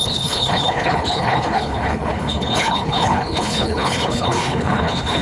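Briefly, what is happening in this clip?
Shantui crawler bulldozer working: its diesel engine runs steadily while the steel tracks squeal and clank, the high squeal coming and going several times.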